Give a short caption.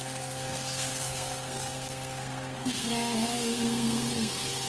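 New York strip steaks sizzling steadily in a hot cast iron grill pan, over a steady low hum.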